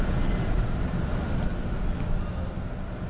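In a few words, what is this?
vehicle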